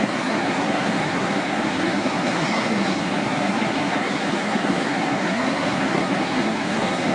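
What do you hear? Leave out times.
River water running over rocks as a steady rush.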